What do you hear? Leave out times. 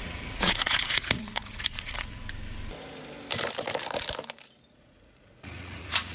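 A car tyre rolling over and crushing objects, heard as a run of sharp crunches, cracks and crackles of breaking plastic and shell, in several separate takes. A steady low engine rumble runs under most of the takes.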